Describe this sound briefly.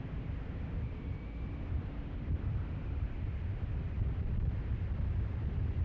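Heavy wind buffeting on the helmet camera's built-in microphone at riding speed, a loud, steady rumble. The 1997 Honda VFR750F's V4 engine is only faintly audible beneath it.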